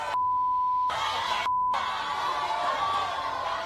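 A television censor bleep, one steady beep of about three quarters of a second and then a short second one, replacing what was said. Around it a studio crowd shouts and calls out.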